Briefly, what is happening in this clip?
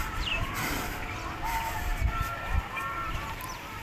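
Birds calling in the background: a few short falling chirps and some brief held notes.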